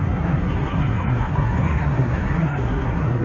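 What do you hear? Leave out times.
Steady low rumble of road and wind noise inside a car cabin while driving at highway speed.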